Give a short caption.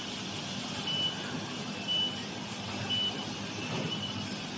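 Automatic drum coil soldering machine and its vibratory bowl feeder running steadily.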